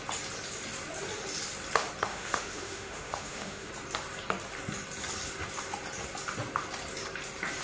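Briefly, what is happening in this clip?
A hand tossing and pressing chicken pieces in a stainless steel bowl of dry flour to build a flaky, crispy coating. Scattered soft knocks and clicks come as pieces and fingers hit the bowl.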